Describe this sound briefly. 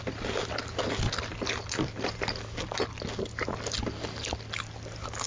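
Crunchy bites and chewing of crispy fried lumpia (Filipino spring rolls), the wrapper crackling.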